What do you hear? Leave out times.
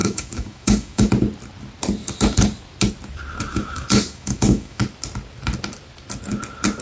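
Single-pin picking of a five-pin euro cylinder lock: a hook pick scraping and tapping the pin tumblers against a tension wrench, a quick, irregular run of small metallic clicks.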